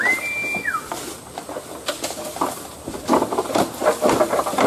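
Irregular rustling and crackling in dry bamboo and leaf litter, growing denser and louder over the last two seconds. A short whistled note, rising then falling, comes about half a second in.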